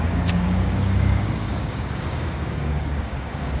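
A vehicle engine idling steadily close by, a low, even hum. There is a single sharp click about half a second in.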